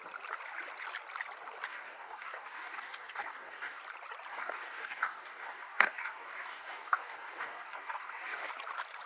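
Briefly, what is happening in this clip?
Water gurgling and trickling against a kayak's hull, full of small drips and splashes, with a few sharp knocks.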